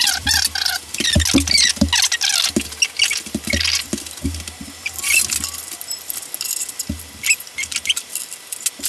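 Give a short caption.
Hands working a wire into place inside a metal tube-amp chassis: irregular small clicks, taps and rustles.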